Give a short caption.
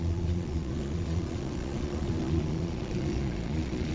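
Diesel locomotive hauling a freight train approaches and passes, its engine drone with steady tones growing louder.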